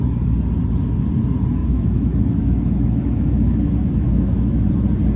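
Shop heater running with a steady, loud low roar.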